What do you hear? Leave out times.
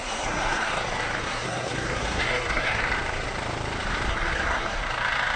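Airbus H135 (EC135 P2) helicopter hovering low: the steady noise of its twin turboshaft engines, main rotor and shrouded Fenestron tail rotor.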